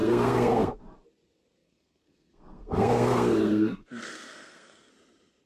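A bear roaring twice. Each roar is deep, loud and about a second long, the two about three seconds apart. The second cuts off and trails away in an echo.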